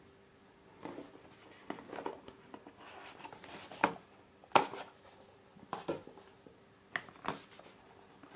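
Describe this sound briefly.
Paper cards and a small white cardboard box being handled: scattered light taps, scrapes and rustles.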